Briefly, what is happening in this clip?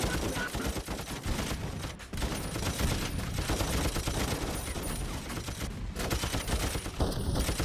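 Film shootout gunfire: several guns firing rapidly in a near-continuous fusillade, with a few brief lulls.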